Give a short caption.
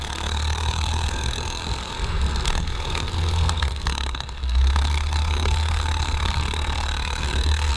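Junior dirt kart's small single-cylinder engine running flat out at racing speed, heard from onboard over a heavy low rumble of wind on the microphone. The sound holds steady with a few brief dips in loudness.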